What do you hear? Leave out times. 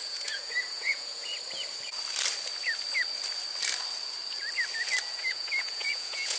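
Rural outdoor ambience: a steady high-pitched insect drone, with clusters of short chirping animal calls and scattered sharp clicks.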